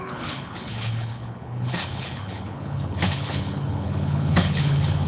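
Trampoline springs and mat clanking and jingling sharply with each bounce, three times about a second and a quarter apart, as a jumper builds height. A steady low hum runs underneath from about a second in.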